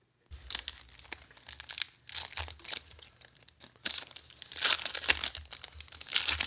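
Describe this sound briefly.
Magic: The Gathering draft booster pack's foil wrapper being torn open and crinkled by hand.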